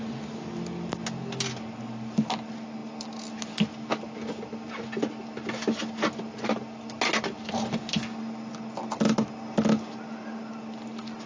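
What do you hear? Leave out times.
Scattered clicks and clinks of an impact driver's metal and plastic parts being handled and set down on cardboard during hand disassembly.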